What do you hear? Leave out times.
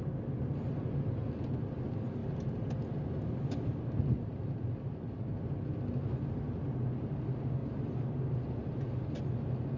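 Steady road noise inside a car at freeway speed on wet pavement: a low rumble of tyres and engine, with a few faint ticks.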